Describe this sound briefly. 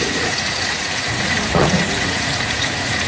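Chicken breasts frying in oil in a countertop electric skillet, a steady sizzle.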